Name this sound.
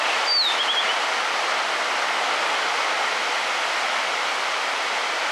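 blue rock thrush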